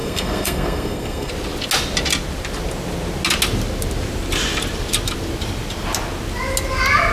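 Scattered clicks and light knocks of plastic parts and latches being handled inside the open front of a Xerox WorkCentre copier, with one sharp click about two seconds in and a short pitched rubbing sound near the end.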